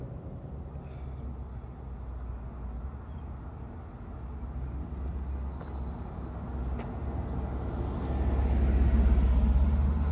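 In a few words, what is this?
car exhaust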